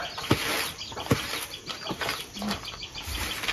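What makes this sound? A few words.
sieve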